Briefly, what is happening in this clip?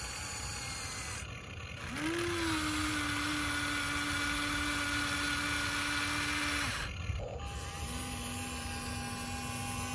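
Huina RC excavator's small electric motors whining in separate runs as the boom, bucket and turntable move, each run at its own steady pitch, starting and stopping between moves.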